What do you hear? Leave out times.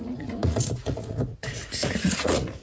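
Plastic scoring board set down and paper sheets slid and laid on it: a series of light knocks, clicks and paper rustles.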